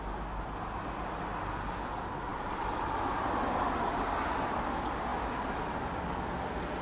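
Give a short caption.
Distant vehicle noise.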